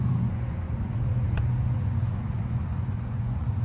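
A single sharp click of a 58-degree wedge striking a golf ball, about one and a half seconds in, over a steady low engine hum.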